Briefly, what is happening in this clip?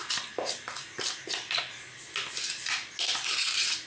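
Wooden spoon scraping butter out of a small bowl and knocking against a stainless steel mixing bowl: irregular scrapes, taps and clinks.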